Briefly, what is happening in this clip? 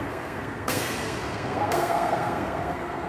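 Badminton rackets hitting a shuttlecock back and forth in a rally.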